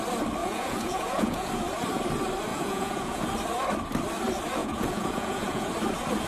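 Sur Ron X electric dirt bike ridden hard at full throttle: a steady electric motor and chain-drive whine that wavers in pitch with speed, under a constant rush of wind and tyre noise on the dirt trail.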